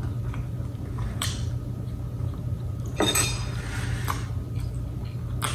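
A few faint, short clicks over a steady low hum, the sharpest a little under three and a half seconds in.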